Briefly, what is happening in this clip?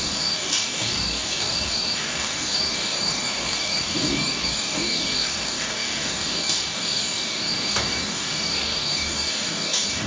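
Five-sided CNC drilling machine at work on a panel: a steady mechanical rush.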